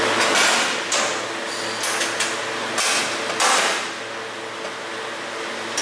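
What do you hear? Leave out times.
Stainless steel machine with a belt-driven perforated drum, its motor running with a steady hum, while its metal cover and screen are handled, giving a series of sharp metallic knocks and clanks, about nine in all.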